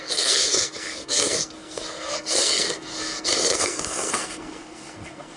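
A man slurping noodles with chopsticks: about four noisy sucks of air and noodle, each about half a second long and roughly a second apart, over a faint steady low hum.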